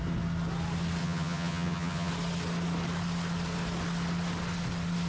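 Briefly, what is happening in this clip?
Motorboat engine running steadily at speed, a constant hum under the rush of water against the hull.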